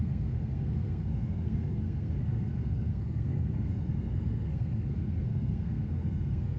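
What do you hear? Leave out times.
Steady low rumble of a Boeing 777-300ER's GE90-115B engines and the airflow, heard inside the cabin during the climb after takeoff, with a faint steady tone over it.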